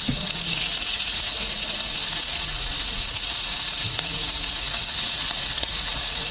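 Chicken and vegetable shashlik skewers sizzling in hot oil in a non-stick frying pan, a steady hiss, as they are shallow-fried until golden.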